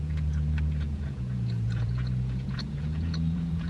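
Crunchy chewing of a mouthful of extra crispy fried chicken drumstick: many small crackling clicks over a low steady hum.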